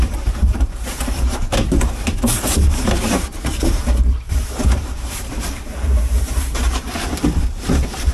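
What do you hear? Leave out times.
Corrugated cardboard boxes being slid over one another and pushed down tight: irregular scraping and rustling of cardboard on cardboard, with scattered knocks.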